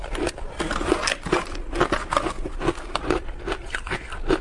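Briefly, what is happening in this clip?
Metal spoon scraping and stirring through soft shaved ice in a plastic tub, giving a dense run of crunching and crackling that goes on without a break.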